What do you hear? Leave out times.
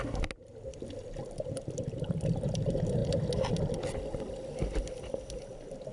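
Scuba diver breathing through a Scubapro regulator underwater.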